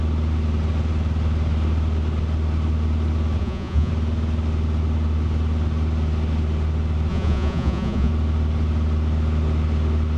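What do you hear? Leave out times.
Cessna 150's four-cylinder Continental O-200 engine and propeller running steadily in flight, heard from inside the cockpit as a constant low hum that does not change in pitch.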